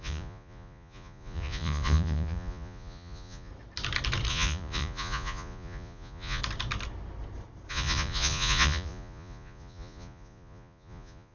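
Computer keyboard typing in several short runs of rapid keystrokes, with pauses between them.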